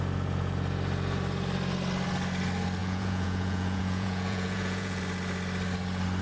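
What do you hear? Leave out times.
A Gehl SL4640 skid steer's 62 hp Deutz three-cylinder turbo diesel idling steadily.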